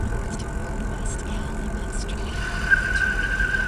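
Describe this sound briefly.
Riding along a busy road: steady traffic rumble and wind noise.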